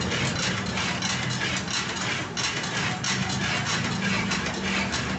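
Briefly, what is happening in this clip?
The planting mechanism of a homemade rice transplanter running.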